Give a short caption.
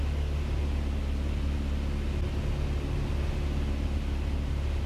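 Piper Cherokee PA-28-180's four-cylinder Lycoming engine and propeller droning steadily in cruise flight, heard from inside the cockpit.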